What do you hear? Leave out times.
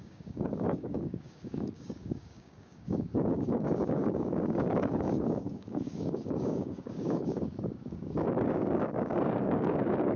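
Loud, rough noise on a phone microphone, buffeted by wind and rubbed by handling.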